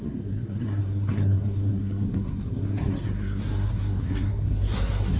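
Old Zremb elevator car travelling between floors, with a steady low hum from the lift and a few faint clicks. There is a short louder hiss about five seconds in.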